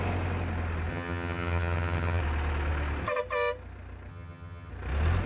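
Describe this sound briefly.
Heavy engine of the crane holding the idol, running steadily with a low hum.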